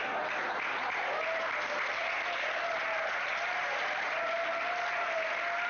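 Audience applauding loudly and steadily, with a voice or two sounding faintly over the clapping.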